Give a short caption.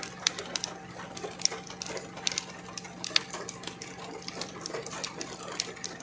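Rain falling, heard as many faint, irregular taps of drops landing, over a faint steady hum.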